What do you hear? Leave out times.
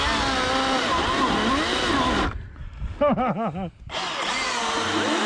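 Cordless battery-powered chainsaw cutting through a log, its motor whine rising and falling as the chain bogs in the wood.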